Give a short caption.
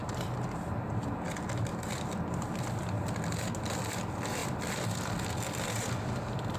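Tissue paper crinkling and crackling as it is handled and pulled away from a folded T-shirt.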